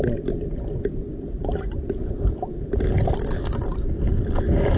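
Shallow seawater sloshing and gurgling around an underwater camera, with scattered sharp clicks and crackles and a louder surge near the end.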